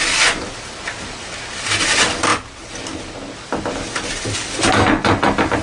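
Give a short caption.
Toilet paper roll spinning on a metal holder as a cat paws at it, the roll rattling on its spindle and the paper rustling as it unrolls, in about five short bursts with pauses between.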